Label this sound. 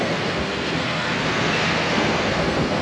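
ocean waves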